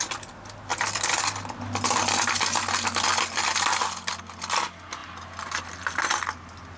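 Fishing lures clicking and clattering against each other and the plastic as a hand rummages through a plastic tackle box. There is a busy run of clinks for a few seconds, then a shorter flurry near the end.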